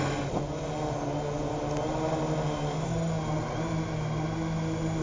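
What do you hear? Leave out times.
Feiyu X4 quadcopter's electric motors and propellers buzzing steadily, heard from the camera on board, their pitch wavering as the throttle changes.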